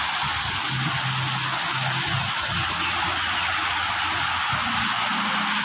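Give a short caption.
Steady rushing and splashing of water running down water-park slides and mushroom fountains into a pool.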